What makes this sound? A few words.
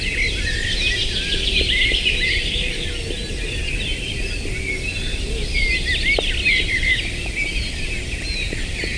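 songbirds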